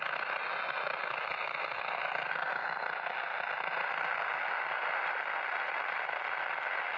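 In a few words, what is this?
radio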